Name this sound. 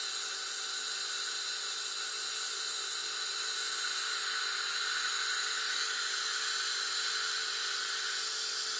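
dental suction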